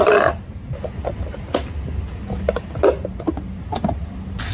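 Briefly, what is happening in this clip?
Small plastic waste bin being handled.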